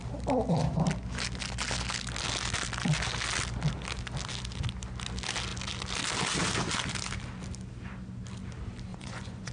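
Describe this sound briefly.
A Shih Tzu playing with paper towels and a crinkle toy.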